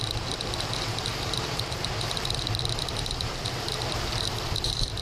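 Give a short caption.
Wind rushing and buffeting over a handlebar-mounted SJ1000 action camera's microphone on a road bike descending at speed, with steady road and tyre rumble. A high, steady chirring runs through it.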